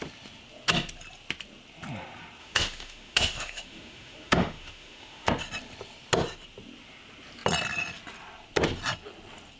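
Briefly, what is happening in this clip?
Chinese cleaver chopping through cooked chicken on a thick wooden chopping block.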